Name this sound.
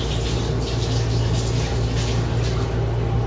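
tap water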